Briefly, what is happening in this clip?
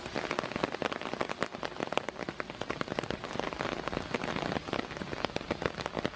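Steady rain falling on a wooden deck walkway and the surrounding forest leaves, a dense patter of many close drops.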